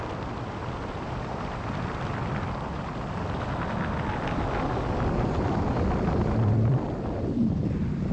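Wind rushing over the camera microphone during a tandem paraglider flight: a steady buffeting that slowly grows stronger, with one louder gust about six and a half seconds in.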